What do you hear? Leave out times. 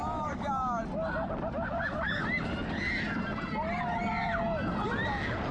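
Steel roller coaster train plunging down its vertical drop and through its inversions: a loud, unbroken rush of wind and track noise, with riders screaming and yelling in short cries over it.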